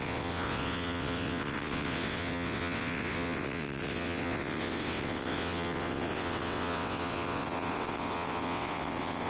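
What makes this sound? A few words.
truck engine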